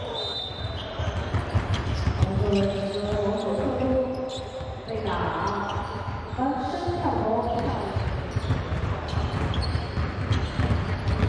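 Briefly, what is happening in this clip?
A basketball bouncing on a hardwood gym court.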